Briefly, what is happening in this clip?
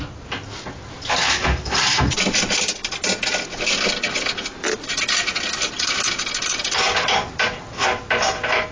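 Socket wrench with a 16 mm socket clicking in long, rapid runs as the hitch-area bolts under a BMW i3 are worked loose, with scattered metallic knocks and clanks of tools between the runs.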